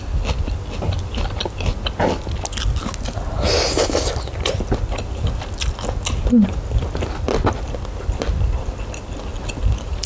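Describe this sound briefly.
Close-miked eating sounds: chewing with frequent short, crisp crunches and mouth clicks as a person eats handfuls of spicy rice-noodle salad with crisp pieces.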